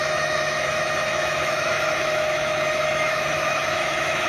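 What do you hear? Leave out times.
Tractor running with a PTO-driven two-drum rotary mower, mowing tall grass: steady machine noise with an even high whine.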